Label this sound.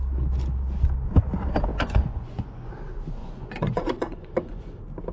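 impact driver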